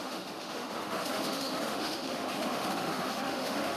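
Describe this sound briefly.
Tractor-drawn apple harvester running with its elevator conveyor tipping cider apples into a trailer: a dense mechanical clatter of the machine over the tractor's engine, with apples tumbling.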